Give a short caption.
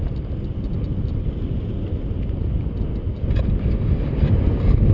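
Wind and road rumble on a helmet-mounted action camera while riding a mountain bike on tarmac.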